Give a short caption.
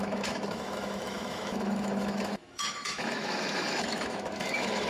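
Bench drill press running, its bit cutting into a steel plate with a steady motor hum.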